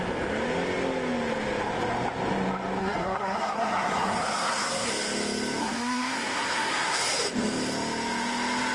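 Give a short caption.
Turbocharged Nissan RB20DET straight-six in an R32 Skyline, through its twin blast-pipe exhaust under hard acceleration on track.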